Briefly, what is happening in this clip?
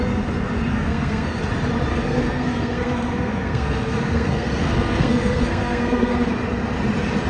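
CSX F40PH diesel locomotives and passenger cars passing close by, a steady loud rumble of engines and wheels on the rails.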